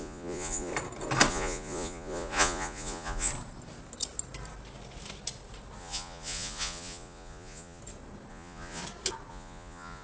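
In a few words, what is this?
keys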